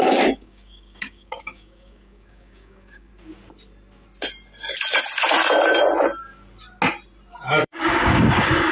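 Small metal tools and silver pieces clinking and being set down on a jeweller's bench, with scattered light ticks and a longer noisy handling stretch past the middle. A steady hiss starts near the end.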